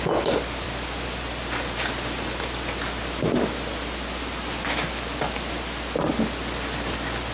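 Kitchen handling sounds: a handful of short knocks and scrapes as tongs lift a cooked tortilla from a pan and a tortilla warmer's lid is lifted off and set back on.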